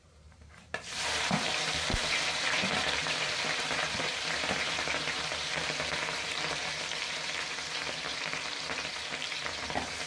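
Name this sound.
frying oil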